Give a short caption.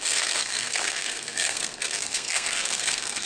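Crinkling and crackling of the plastic film and tray of a pack of pre-cut refrigerated cookie dough being peeled open and handled, in irregular bursts.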